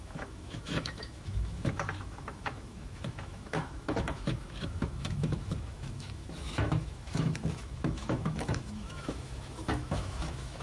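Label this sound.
car headlight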